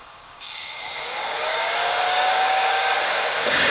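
A ToolkitRC M6D AC charger's internal cooling fan kicks in as the charger heats up under a 6 A charge. A hiss starts about half a second in, then a whine rises in pitch as the fan spins up and settles. It is not the quietest, but not dreadful.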